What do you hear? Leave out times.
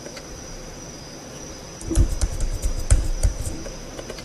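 Stylus tapping and clicking on a tablet or pen-display screen during handwriting: faint scattered clicks.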